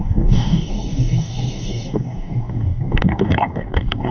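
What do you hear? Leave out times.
Underwater breathing of a scuba diver through a regulator.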